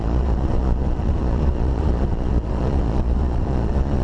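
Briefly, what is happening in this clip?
Honda XRE300 single-cylinder dual-sport motorcycle riding at a steady speed, its engine drone largely buried under wind buffeting on the bike-mounted camera's microphone.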